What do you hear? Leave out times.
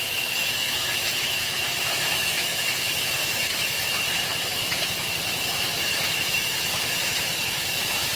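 Old stationary diesel engine running steadily, driving a belt-driven band saw while a log is fed through the blade, with a steady high whine over the engine's even beat.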